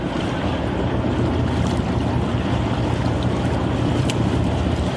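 A fishing boat's engine running steadily, a low hum under wind and waves.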